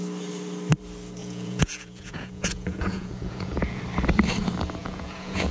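Washing machine running with a steady low hum. Over it, rustling and handling noises as a fabric wrench roll is spread out, with two sharp knocks about one and two seconds in.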